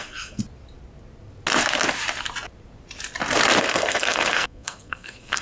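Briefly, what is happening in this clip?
Clear plastic film wrapping on a pack of disposable incontinence pants crinkling and being torn open in a series of short bursts.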